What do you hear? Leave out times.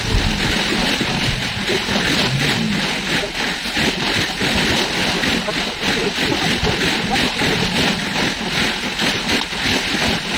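Small waves washing onto a sandy shore with wind on the microphone, which sometimes gusts into a low rumble. Irregular rustling and crackling of tent fabric and poles being handled while dome tents are pitched.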